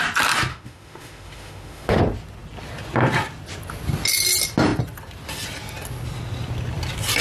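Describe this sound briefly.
Small metal screws rattling and clinking in a glass jar and being tipped out onto a wooden workbench.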